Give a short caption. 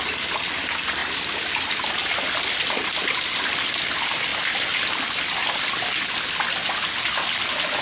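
A thin waterfall trickling and splashing down a rock face into a shallow pool: a steady patter of falling water with many small drips.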